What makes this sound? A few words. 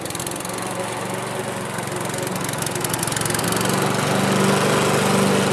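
lawn mower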